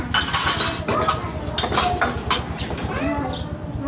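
Dishes and cutlery clinking, a run of short sharp clinks of china bowls and plates being handled, with voices talking in the background.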